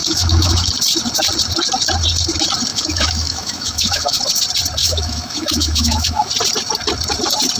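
Light plastic clicks and rattles from a tripod head and ring light parts being handled and fitted, with one sharper click about five and a half seconds in.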